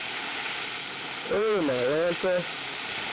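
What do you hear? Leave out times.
MIG welding arc on aluminum at 22.5 V with 1/16-inch wire.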